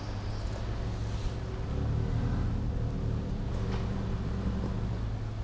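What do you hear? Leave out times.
Toyota Tundra pickup heard from inside the cab, driving slowly along a dirt off-road trail: a steady low engine and drivetrain drone, with a few light clicks and knocks from the trail.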